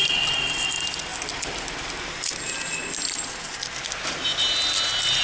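Stiff, papery strawflower (Xerochrysum bracteatum) petals crackling and rustling like dry straw as fingers rub them: a run of dry clicks, the sharpest about halfway through.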